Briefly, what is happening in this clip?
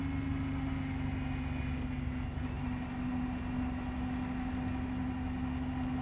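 Honda ST1300 Pan European motorcycle's V4 engine running at road speed.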